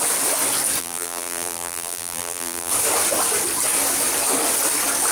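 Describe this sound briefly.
A dog swimming in a pool: steady splashing and lapping of water stirred by its paddling.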